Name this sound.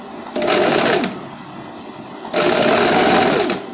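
sewing machine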